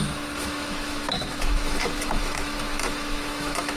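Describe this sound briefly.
Scattered light clicks and knocks, about seven or eight, as a cardboard template and a piece of sheet metal are handled and test-fitted against the tractor's footwell panels beside the pedals, over a steady low hum.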